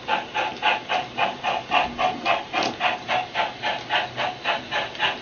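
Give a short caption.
DCC sound decoder in a Hornby OO gauge GWR King model steam locomotive, playing a GWR Manor steam sound file through two small speakers.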